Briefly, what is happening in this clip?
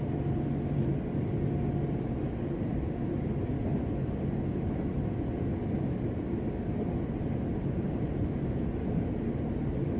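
Hankyu 7000 series electric commuter train running at speed, heard from inside the car.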